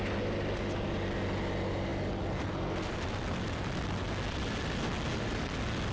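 Quad bike (ATV) engine running loud and steady as the quad is ridden, its pitch holding level throughout.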